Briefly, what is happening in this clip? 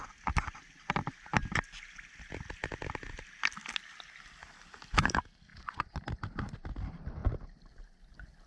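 Mountain stream heard with the microphone underwater.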